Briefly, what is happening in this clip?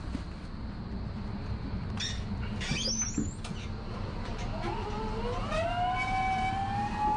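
Cardboard cases and metal load bars knocking and clattering as they are shifted inside a trailer, over a steady low hum.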